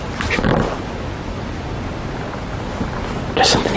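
Two brief whispered voice sounds, one about half a second in and one near the end, with faint hiss between them.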